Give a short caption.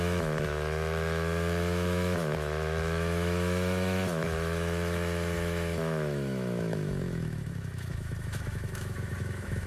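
Yamaha LC135's single-cylinder four-stroke engine revving through a LeoVince SBK aftermarket silencer.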